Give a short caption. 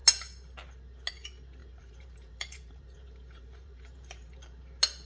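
Metal spoon clinking and scraping against a ceramic plate while scooping rice: about nine sharp clinks at irregular intervals.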